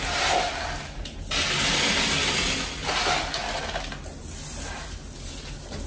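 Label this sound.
pouring grain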